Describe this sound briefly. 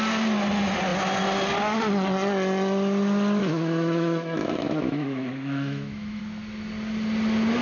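Turbocharged four-cylinder rally cars, a Hyundai i20 and a Citroën C3, driven flat out past the camera one after another. The engines hold high revs, with quick dips and climbs in pitch at gear changes and lifts, and the sound breaks off abruptly several times between passes.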